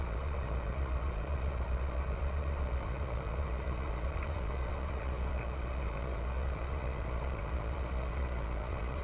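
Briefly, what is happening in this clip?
Pipistrel Virus light aircraft's Rotax 912 four-cylinder engine and propeller running steadily at constant power in flight: an even, low drone that does not change.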